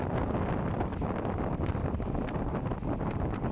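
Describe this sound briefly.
Wind buffeting the microphone at the open window of a moving vehicle, over the rumble of its engine and tyres on the road: a loud, steady rush with frequent small crackles.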